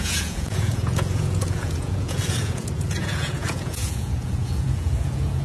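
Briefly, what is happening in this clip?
Metal spatula scraping and rubbing on a flat-top griddle in irregular strokes, over a steady low hum.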